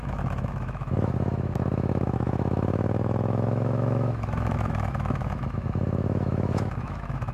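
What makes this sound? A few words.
motorcycle exhaust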